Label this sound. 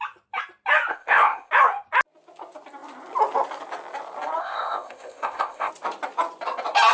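puppy, chicken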